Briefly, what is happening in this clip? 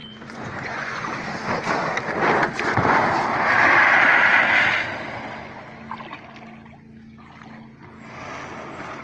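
Shallow river water sloshing and splashing around a kayak and a person wading beside it at the water's edge.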